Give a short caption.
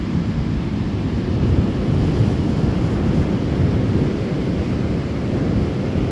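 Wind buffeting the phone's microphone in a steady low rumble, with the wash of ocean surf under it.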